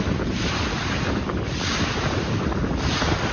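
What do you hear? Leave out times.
Wind gusting across the microphone in irregular blasts over a steady rush of water, as on the open deck of a moving ferry.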